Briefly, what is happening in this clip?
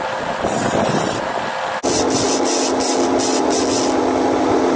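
Bench-top narrow-belt sander running with a steady motor hum, its abrasive belt rasping against an antler tube held to it by hand. The rasping comes and goes as the piece is pressed on and eased off.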